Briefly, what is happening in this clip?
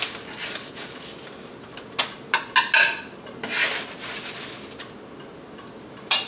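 Metal utensils clinking and scraping against a ceramic plate and baking trays while food is dished up. A few sharp, ringing clinks stand out.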